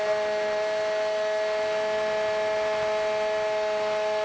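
Multiplex Shark RC airplane's motor and propeller heard from its onboard camera in flight: a loud, steady whine at an unchanging pitch, with two strong tones, over a rush of airflow noise.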